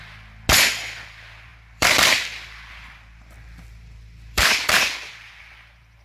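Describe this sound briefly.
Rapid gunshots fired mostly in quick pairs, about two dozen in all, in bursts separated by short pauses as the shooter moves between target arrays.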